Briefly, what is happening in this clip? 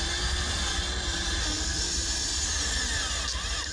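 Small electric motors of a Huina 1593 RC excavator whining as its boom, arm and bucket move, the pitch stepping up and down again and again as the controls are worked.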